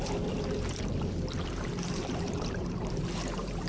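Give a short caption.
Underwater sound.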